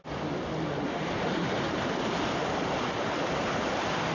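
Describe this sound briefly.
Steady rush of small waves breaking and washing up at the edge of a sandy beach, mixed with wind.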